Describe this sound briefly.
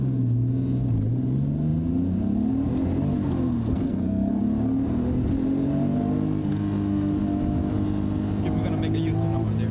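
Nissan R32 Skyline GT-R's twin-turbo RB26 inline-six with upgraded turbos, heard from inside the cabin while accelerating hard.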